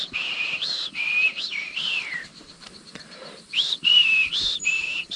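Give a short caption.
A person whistling to imitate a forest bird's call.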